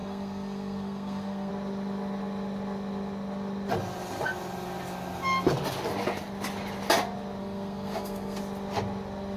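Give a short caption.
Fly ash brick-making machine running.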